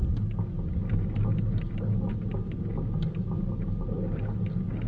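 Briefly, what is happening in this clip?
Tennis rally on an outdoor hard court: racket strikes on the ball come through as a few short knocks over a steady low rumble.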